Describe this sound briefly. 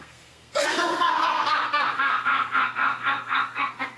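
A man laughing hard in three long fits of rapid, rhythmic 'ha-ha-ha', each falling in pitch and trailing off.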